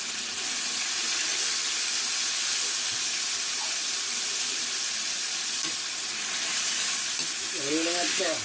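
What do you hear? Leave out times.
Raw chicken pieces sizzling steadily in hot oil with tomatoes in an aluminium wok.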